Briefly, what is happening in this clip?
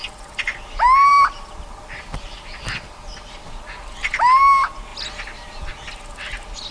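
Little owl (Athene noctua) giving its advertising call.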